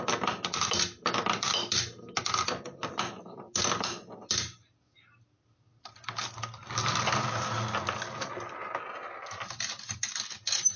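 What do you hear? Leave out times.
Marbles rolling down a wooden marble-run track and clattering into a plastic toy dump truck's bed, in bursts of rapid clicks and knocks with short quiet gaps.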